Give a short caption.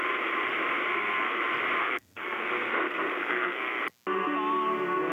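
AM radio reception full of hiss and static, with faint speech from weak stations buried in it. The hiss is cut by five brief silent gaps as the receiver is stepped from one frequency to the next.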